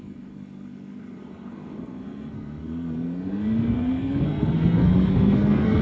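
Honda CBR600RR sport bike engine pulling away from a steady cruise: its pitch rises, drops at an upshift about four and a half seconds in, then rises again. The sound grows much louder from about three seconds in as the bike speeds up.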